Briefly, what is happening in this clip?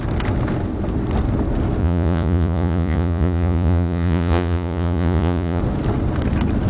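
Car driving over wet, badly potholed asphalt, heard from inside the cabin: a constant rumble of road and tyre noise, broken by frequent knocks and jolts as the wheels drop into the potholes.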